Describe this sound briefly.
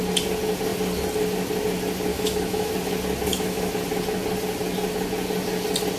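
Soft wet chewing and scattered small clicks of sea grapes (lato) being eaten by hand, over a steady low electrical hum.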